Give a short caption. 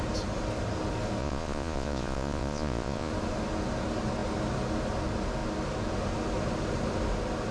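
Steady drone inside an airliner's flight deck as it rolls along the runway: engine and air-system noise with a constant hum and a few faint ticks.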